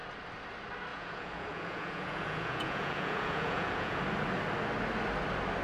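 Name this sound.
traffic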